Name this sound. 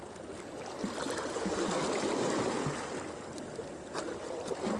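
water splashing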